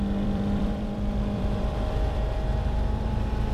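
Four-cylinder engine of a Citroën hatchback heard from inside the cabin, held at high revs under power. Its note wavers briefly about halfway through, then steadies again.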